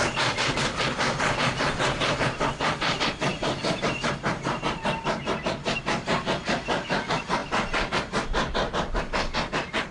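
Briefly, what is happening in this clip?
Rio Grande K-36 narrow-gauge steam locomotive working hard.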